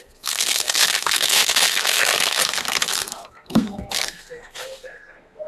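Foil trading-card pack wrappers being torn open and crinkled by hand: a dense crinkling for about three seconds, then a couple of sharp snaps around the middle.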